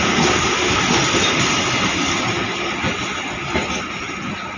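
Heritage passenger carriage rolling along the rails past and away, a steady wheel-on-rail rumble with a thin steady whine and a few sharp clicks from the wheels crossing rail joints, fading as it draws away.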